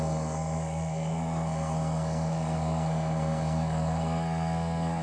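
Small outboard motor, which the title names the Aqua Bug, running at a steady speed and pushing a scanoe along, heard from aboard the boat. A loud, even engine drone that holds one pitch throughout.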